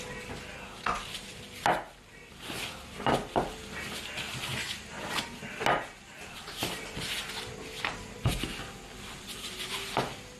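Wooden rolling pin rolling out dough on a plastic cutting board: a soft rubbing sound broken by about eight sharp, irregular knocks of wood on the board.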